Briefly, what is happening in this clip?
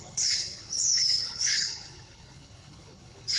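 Harsh, high-pitched animal squawks.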